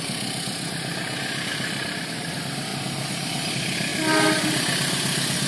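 Approaching diesel train with a steady low engine drone, slowly growing louder, and a short horn toot about four seconds in.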